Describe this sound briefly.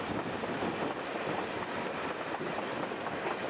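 Chepe passenger train running along the track, heard from beside a moving coach: a loud, steady rush of wheel-on-rail noise with the clickety-clack of the wheels.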